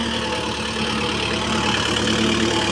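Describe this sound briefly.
Kubota MU4501 tractor's four-cylinder diesel engine running steadily as it pulls a ridger through the soil, its note shifting slightly a few times.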